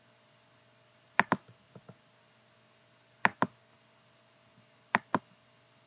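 Computer mouse clicking in quick pairs, a pair roughly every two seconds, with a fainter pair just after the first.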